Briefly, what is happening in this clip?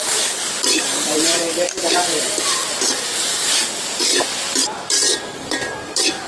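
Metal spatula scraping and stirring grated coconut and sugar around a large metal karahi as the pitha filling cooks down over a wood fire. The scrapes come irregularly.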